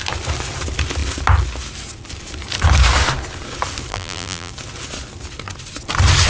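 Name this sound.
gym chalk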